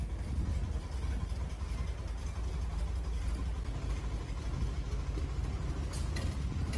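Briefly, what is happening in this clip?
Long-tail boat engine running steadily at low speed, a low drone.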